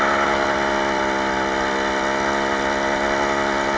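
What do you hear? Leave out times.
Jawa 20 Pionýr moped's 50 cc single-cylinder two-stroke engine running at a steady, nearly constant pitch while cruising.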